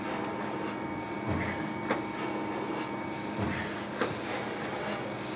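KAMA die-cutting and hot-foil stamping machine running, with a steady motor hum. It cycles about every two seconds, each cycle a brief low surge followed by a sharp clack.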